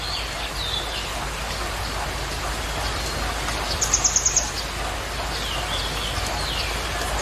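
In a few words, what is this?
bird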